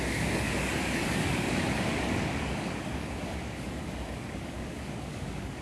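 Ocean surf rushing, swelling about one and a half seconds in and then easing off.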